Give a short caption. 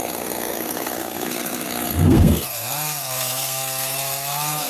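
Two-stroke chainsaw cutting through a felled tree trunk, its engine pitch rising and falling over and over as the chain works through the wood.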